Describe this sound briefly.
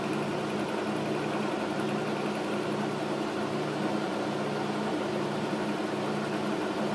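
Logan metal lathe running under power.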